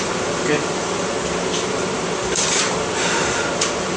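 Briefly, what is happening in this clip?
Steady room hiss, with a few short rustles and crackles of paper being handled.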